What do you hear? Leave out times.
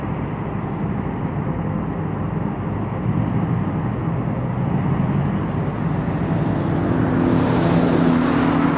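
Engines of a column of eight-wheeled armoured personnel carriers driving along a road: a steady low drone.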